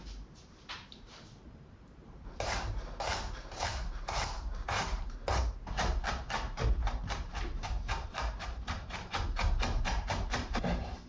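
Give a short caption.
Chef's knife cutting garlic cloves on a wooden cutting board.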